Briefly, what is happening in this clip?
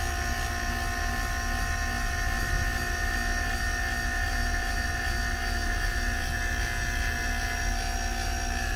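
CPS 8 CFM vacuum pump running steadily, evacuating an air-conditioning system toward a deep vacuum.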